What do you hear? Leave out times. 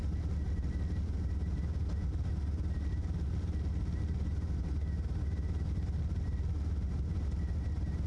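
A 4x4's engine running low and steady, heard from inside the cab.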